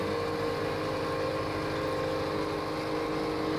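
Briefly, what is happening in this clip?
Vibrating soil screener running, its engine-driven agitator shaking the heavy-duty mesh deck with a steady engine drone, while broken hardcore rattles across the screen. A mini excavator's engine works alongside.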